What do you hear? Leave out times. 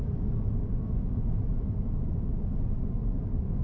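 Steady road and tyre noise heard inside the cabin of a Tesla Cybertruck, an electric dual-motor pickup, at highway speed. It is a low rumble with no engine note.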